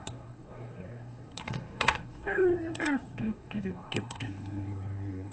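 Computer mouse and keyboard clicks, scattered one at a time while a spreadsheet is edited and a web page is opened. About halfway through, a voice makes a short murmur that falls in pitch.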